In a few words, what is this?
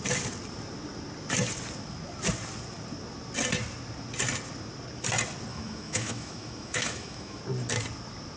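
tool strikes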